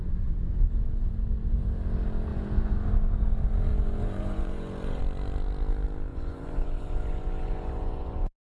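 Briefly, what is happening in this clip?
Sport motorcycle engine on a circuit, its pitch climbing and falling again and again as it revs out, shifts and slows for corners.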